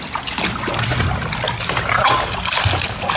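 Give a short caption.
Water splashing and sloshing as a Yorkshire terrier paddles about in a shallow inflatable paddling pool, in many small irregular splashes.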